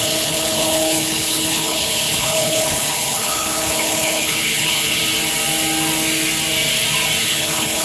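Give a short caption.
WIDIA WCE4 four-flute solid carbide endmill high-speed trochoidal milling stainless steel in a CNC machining centre.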